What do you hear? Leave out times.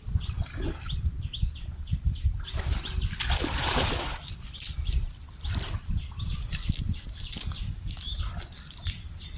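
Wet cast net being handled on mud: scattered clicks and rustles from the mesh and its weighted edge, with a couple of longer rustling swells, over a low steady rumble.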